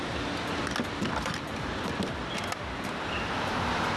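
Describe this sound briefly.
A hard plastic helmet being pushed and shuffled into an electric scooter's plastic under-seat storage bin: a run of short clicks and knocks in irregular clusters, over steady street noise.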